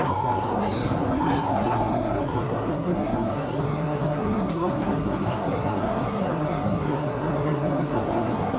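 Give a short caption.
Interior running noise of an MTR M-Train, a steady rumble with a low electrical hum.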